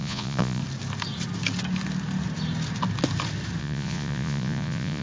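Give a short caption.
Hands crushing and crumbling dry, crunchy earthen chunks in a steel bowl: a run of irregular crackles and crunches, with grit pattering onto the metal and a few sharper cracks, over a low steady hum.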